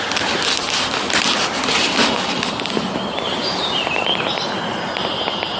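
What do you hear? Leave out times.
Footsteps rustling and crackling through leaf litter on a woodland floor, irregular and uneven.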